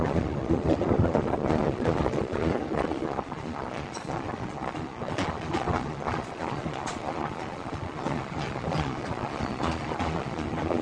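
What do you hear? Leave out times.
Passenger express train running across a steel truss railway bridge, heard from a coach's open doorway: a steady rumble of wheels on rails, broken by many irregular clacks.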